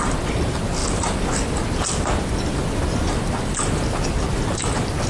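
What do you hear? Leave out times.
A person chewing food with the mouth closed, close to the microphone: soft, scattered wet mouth clicks and lip smacks.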